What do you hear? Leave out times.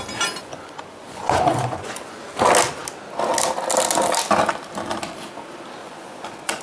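Irregular scraping and knocking of wood as a long tool is worked against an old timber fixing in a wall.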